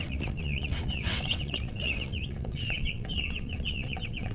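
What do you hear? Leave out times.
A flock of young chicks peeping constantly.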